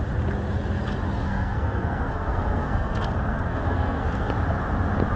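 Steady road-traffic noise, an even rumble with a few faint ticks.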